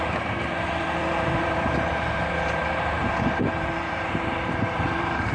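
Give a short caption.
Plastic-recycling truck with a crane and on-board processing machine running: a steady hum of several held tones.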